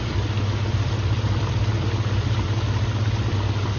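Pieces of Lipu taro deep-frying in hot peanut oil: a steady sizzle and bubbling, with a steady low hum underneath.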